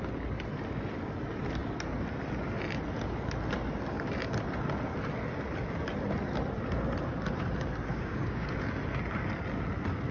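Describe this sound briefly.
Model electric train running on its track: a steady rumble from the motor and wheels, with frequent light clicks.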